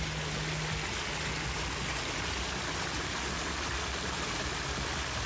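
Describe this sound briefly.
Park fountain's spray jet splashing steadily back into its round water basin.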